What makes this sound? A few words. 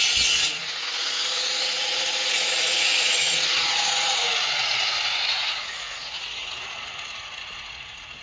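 angle grinder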